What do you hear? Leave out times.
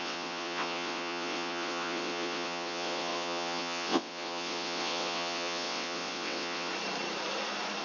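Wet forest ambience: a steady hiss with scattered, irregular sharp clicks and taps.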